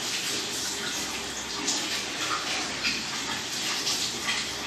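A steady hiss with a few scattered faint sticky clicks as a strip of clear slime is stretched slowly between two hands.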